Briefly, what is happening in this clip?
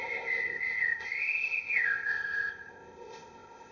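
A person whistling a tune: two phrases of held notes that step down and glide, with a short break between them.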